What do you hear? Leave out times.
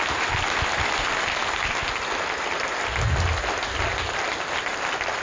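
Large audience applauding, dense steady clapping from many hands.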